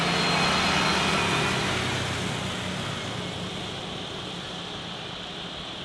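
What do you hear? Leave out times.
Airbus A330neo's Rolls-Royce Trent 7000 turbofans running at taxi power.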